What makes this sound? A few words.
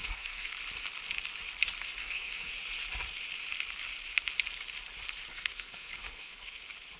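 insects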